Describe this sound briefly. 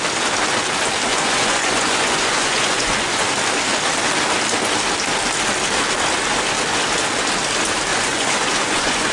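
Steady rain: an even hiss with faint scattered ticks of drops.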